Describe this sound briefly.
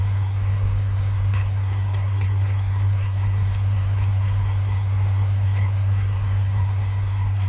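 Steady low hum throughout.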